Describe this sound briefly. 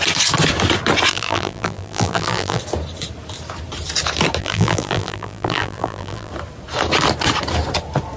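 Plastic rack parts being handled and fitted together: irregular clicks and knocks of the grey plastic shelf panels and blue plastic connectors, with some rustling of plastic.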